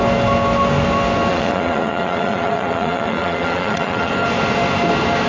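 A steady machine drone, like a heavy engine running, made of several held tones over a hiss, with a sharp click right at the start.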